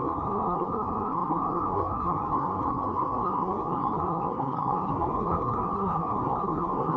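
Dark ambient noise drone: a dense, steady, muffled wall of low rumbling noise with nothing bright above it, holding unchanged throughout.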